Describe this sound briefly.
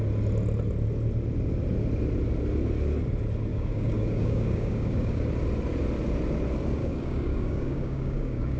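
Motorcycle engine running at low speed in slow traffic, a steady low hum under a heavy rumble of wind and road noise.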